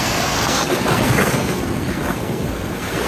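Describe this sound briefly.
Sea surf breaking and washing up a sandy beach in shallow water. The rushing noise swells and eases with each wave.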